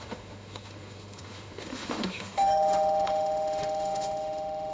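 A doorbell chime rings once about two and a half seconds in: two steady tones start together and fade slowly. Before it there are a few soft clicks and rustles.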